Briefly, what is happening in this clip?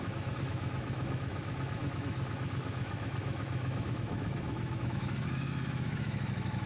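Triumph Bonneville T120's 1200 cc parallel-twin engine idling steadily while the bike waits in slow traffic.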